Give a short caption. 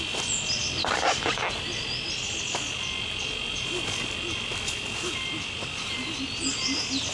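Steady, high-pitched drone of insects.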